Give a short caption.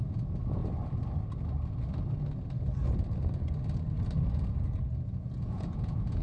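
Renault Clio's engine heard from inside the cabin, held in first gear and revving up and down as the car weaves through a tight slalom.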